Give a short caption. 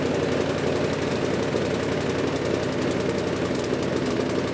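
Briggs & Stratton single-cylinder four-stroke lawnmower engine, just started and running at a steady speed. It sounds lumpy: it is due a new carburettor diaphragm and gasket.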